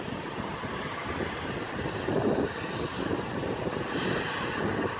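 Jet engines of a Delta Connection CRJ regional jet at taxi power, heard as a steady rushing noise.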